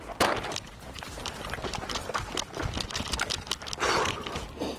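Kriss Vector firing: two sharp shots about half a second apart at the start, followed by a string of fainter, irregular clicks and knocks.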